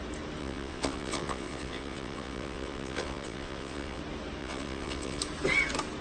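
Close-miked eating sounds: scattered soft clicks and taps from chewing and utensils, over a low steady hum, with a brief clink about five and a half seconds in.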